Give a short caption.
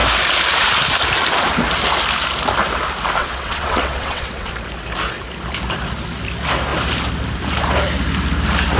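Water splashing as a swimmer dives into a pond and swims away.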